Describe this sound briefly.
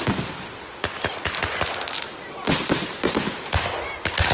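Aerial fireworks going off overhead: a rapid series of sharp bangs and crackles, coming in several clusters, as shells rise and burst into showers of stars.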